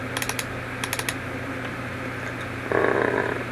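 Computer mouse clicking on folders, a few quick double-clicks in small groups, over a steady low electrical hum. A brief soft rustle a little after two and a half seconds in.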